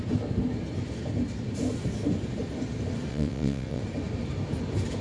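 Train running along the track, heard from inside a coach: a steady low rumble of wheels on rails, with a brief hiss about two seconds in.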